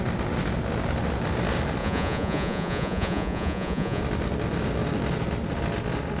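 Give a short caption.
Steady, crackling roar of a Starship prototype's three Raptor engines firing during ascent.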